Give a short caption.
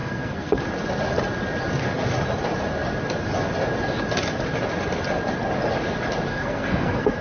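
Steady hum of a large playing hall with a faint constant high tone, broken by four or five sharp taps spread through it: chess pieces set down and chess clock buttons pressed in a blitz game.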